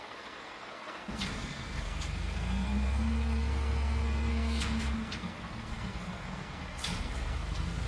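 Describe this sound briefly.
Rear-loader garbage truck packer cycling.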